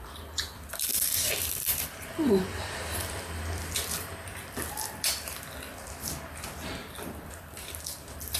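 Eating by hand from a stone mortar: fingers mixing and scraping rice and sambal against the stone, with chewing and scattered small crisp clicks, a denser cluster of them about a second in, over a low steady hum.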